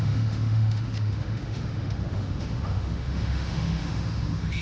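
Roadside traffic noise with a vehicle engine running close by as a steady low hum, and scattered light clicks. A shrill tone starts near the end.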